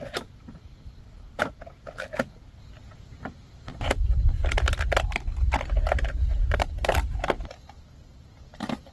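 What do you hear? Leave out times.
Machete blade knocking and cracking against bamboo as a pole is cut and split into strips.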